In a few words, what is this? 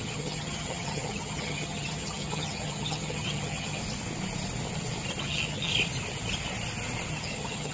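insects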